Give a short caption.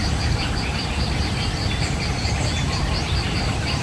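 Outdoor forest sound: an insect trilling steadily in fast, even pulses, with scattered short, falling bird chirps over it. A low rumble runs underneath, with one dull bump late on.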